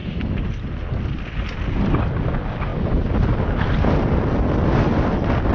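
Wind buffeting the GoPro's microphone as a mountain bike rolls fast downhill, over a steady rumble of tyres on a rough dirt trail with many small rattles and knocks from the bike.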